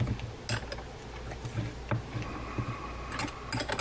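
A few small metal clicks and taps as a handle wrench turns and tightens the handle nut on a Penn GT1 330 level-wind reel. One comes about a second in and another past the halfway mark, with several close together near the end.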